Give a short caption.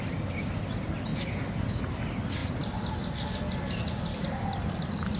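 Outdoor ambience.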